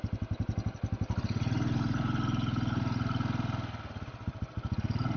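Honda Super Cub's air-cooled single-cylinder four-stroke engine running under way, its exhaust pulses plainly separate. The engine note swells as the throttle opens about a second in, eases off a little past the middle, and swells again briefly near the end.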